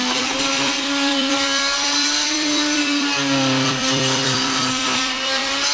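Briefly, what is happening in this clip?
An electric motor running steadily with a humming pitch that wavers slightly up and down.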